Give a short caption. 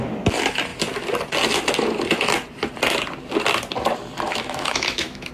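Close-up clicking and crinkling from fingernails tapping and handling plastic cosmetic packaging, a face-mask sachet and a spray bottle.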